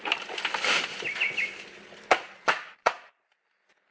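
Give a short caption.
Dry leaf litter rustling and crackling as it is gathered up by hand into a plastic container.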